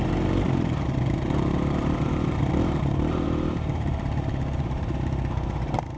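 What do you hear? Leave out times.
Four-stroke single-cylinder dirt bike engines running and revving up and down as the bikes ride over gravel.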